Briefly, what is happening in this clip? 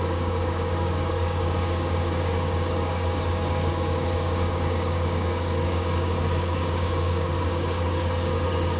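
Metal lathe running steadily with a strong low hum, while abrasive paper is pressed against a spinning tungsten button, adding a hissing rub that shifts several times as the paper is moved and changed.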